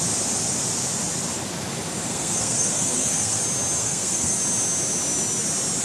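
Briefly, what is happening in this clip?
Cicada buzzing.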